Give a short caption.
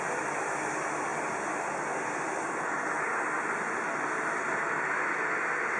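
Steady rushing roar of fire engines idling at the roadside, mixed with passing street traffic, with a faint steady engine hum under it and no sirens.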